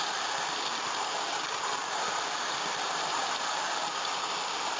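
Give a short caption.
Garden-scale model train running along its track, heard from on board: a steady rushing rumble of wheels and drive with a few faint knocks along the way.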